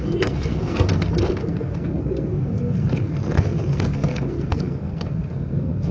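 Domestic pigeons cooing continuously in a small loft box, with scattered sharp clicks and scratches over the cooing.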